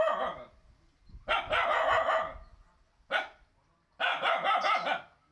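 Dog barking in four drawn-out, wavering calls, each about a second long except a short third one.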